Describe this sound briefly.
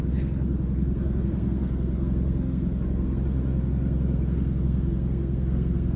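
Diesel train's running noise heard from inside the carriage: a steady, loud engine drone with a low hum, and a few faint clicks from the wheels on the track.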